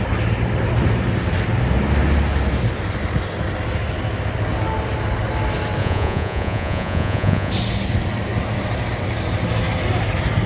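Fire trucks' engines running with a steady low rumble under a broad rushing noise, with a brief louder hiss about seven and a half seconds in.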